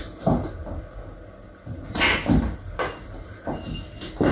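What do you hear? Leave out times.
Two cats fighting, in short, noisy bursts of hissing and growling mixed with scuffling.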